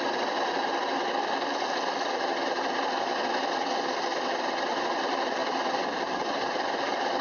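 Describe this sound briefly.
Small steam engine of a Pence Bull Pup steam tractor, a steam shovel swing engine, running steadily with a fast, even mechanical clatter as it drives the machine's belt pulley.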